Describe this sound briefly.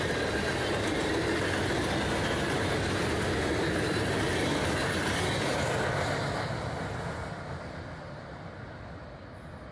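Cars of a mixed freight train rolling past, steel wheels clattering over the rails in a steady, loud noise.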